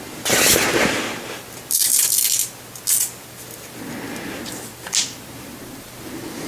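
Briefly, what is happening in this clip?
USB cables and a plastic packaging tray being handled.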